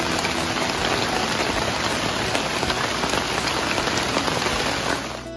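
Rain falling steadily on a tarp shelter, a dense even hiss that cuts off near the end.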